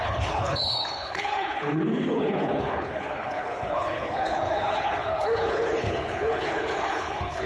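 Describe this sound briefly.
Basketball dribbled and bouncing on a hardwood gym floor, mixed with players' and spectators' voices calling out, all echoing in a large gymnasium.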